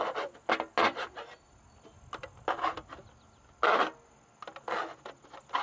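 Knife point piercing and scraping the side of a disposable aluminium foil pan, the thin foil crinkling in a series of short irregular bursts as air holes are punched through it. The loudest burst comes about four seconds in.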